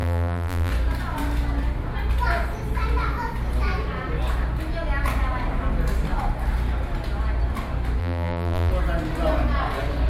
Beitou - In the restaurant
Noisy restaurant, Sony PCM D50, Binaural recordings